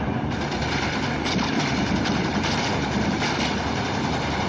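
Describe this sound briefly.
A steady, dense mechanical rumble like heavy vehicles.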